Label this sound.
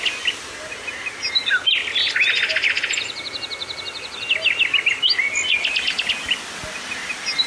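bird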